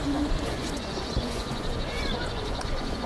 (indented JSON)
{
  "title": "Centrum, Bialystok, Poland - pedestrian crossing",
  "date": "2013-04-14 12:15:00",
  "latitude": "53.13",
  "longitude": "23.16",
  "altitude": "138",
  "timezone": "Europe/Warsaw"
}